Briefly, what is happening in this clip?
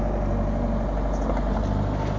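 Mini excavator's diesel engine running steadily as it digs into a bank of sandy earth.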